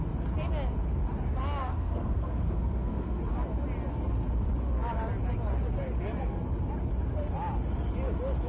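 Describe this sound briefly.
A steady, loud low rumble, with short snatches of distant voices rising and falling a few times.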